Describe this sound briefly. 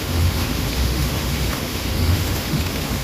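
Steady rush of running water beside a flooded rice paddy, with an irregular low rumble underneath.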